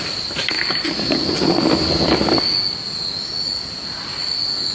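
Steady, high-pitched insect drone holding one unbroken tone, with a sharp click under a second in and a short stretch of muffled rustling in the middle.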